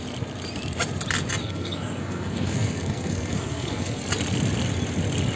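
Wind rushing over the microphone and tyre noise from a bicycle rolling over a concrete bridge deck, growing slightly louder, with a few light clicks.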